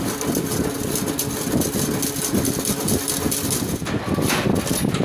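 Chain link fence-making machine running: a steady hum with irregular clattering over it, loudest a little after the middle.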